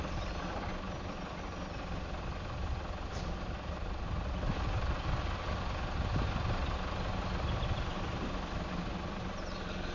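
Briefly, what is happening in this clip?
Four-wheel drive running at low speed along a dirt and gravel track.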